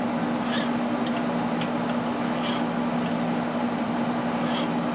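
Steady low hum of shop background noise, with a few faint, irregular light clicks as the rear shock's mounting bolt on a BMW K1200LT is worked while the wheel is jacked up to take the bike's weight off the shock.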